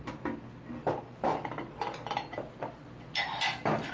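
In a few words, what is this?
dishes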